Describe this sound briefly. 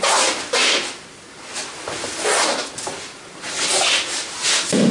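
Fists and forearms striking a wall-mounted Wing Chun training device: thuds on its padded wall bags and knocks against its arm.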